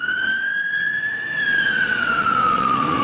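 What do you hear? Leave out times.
Fire engine siren sounding a slow wail.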